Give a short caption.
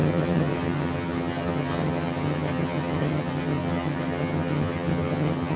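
Subaru EZ30 3.0-litre flat-six running in a Factory Five 818 on a chassis dyno.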